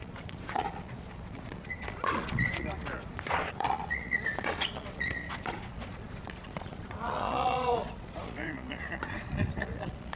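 Pickleball rally: about six sharp pops of paddles striking the plastic ball, roughly a second apart, with short high squeaks of shoes on the court between them. A player calls out briefly near the end as the point finishes.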